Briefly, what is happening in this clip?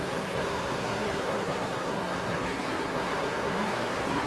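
Ocean surf.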